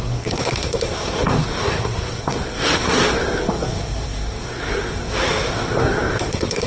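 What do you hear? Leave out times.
Three short runs of faint rapid clicking from the ratchet stop of a Matco micrometer closing on a telescoping gauge to read a cylinder-bore size. Soft handling noises from gloved hands come between the runs, over a faint low hum.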